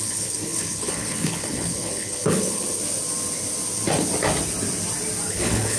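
Steel spoon knocking against a stainless steel bowl while sambar powder is added to tamarind water: one sharp tap about two seconds in, then a few lighter clinks about three and a half seconds in.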